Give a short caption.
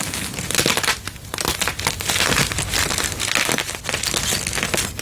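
Blocks of crunchy gym chalk being crushed: a dense, continuous run of crunching and crumbling crackles.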